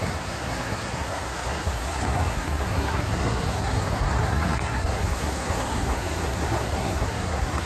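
Waves breaking and washing up a sandy beach, a steady rush of surf, with wind buffeting the microphone as a low rumble.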